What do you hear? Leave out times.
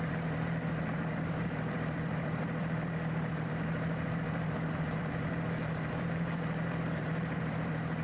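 Engine of a ride-on miniature railway locomotive, a D2-class diesel-outline loco, running steadily while under way, heard from the driver's seat just behind the hood. Its pitch and loudness stay constant throughout.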